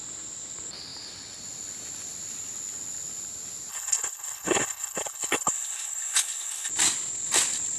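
A steady high-pitched buzz of insects throughout. Near the end, three sharp strikes land about half a second apart: a chopping tool hitting a felled log.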